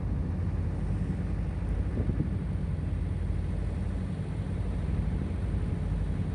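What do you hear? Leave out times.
Ship's engine running steadily under way: a low, even drone, with a few short louder sounds on top.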